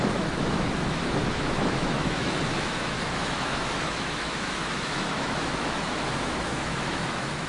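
Wind blowing steadily, an even rushing hiss with no distinct events, easing slightly toward the end.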